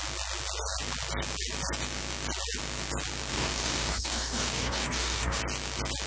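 Steady static hiss with a low electrical hum under it; no speech comes through.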